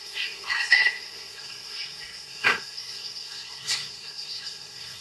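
Jungle ambience: a steady high-pitched insect drone with scattered bird chirps and a couple of short, sharp calls.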